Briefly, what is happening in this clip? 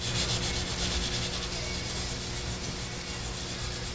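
Pencil scratching on paper in quick, repeated hatching strokes while shading a drawing.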